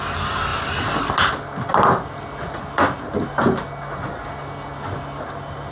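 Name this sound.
mat cutter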